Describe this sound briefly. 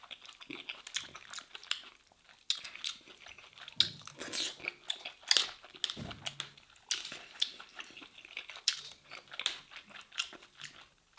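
Close-miked chewing of a forkful of döner shawarma, with many short sharp clicks from the mouth and teeth and a couple of brief hums.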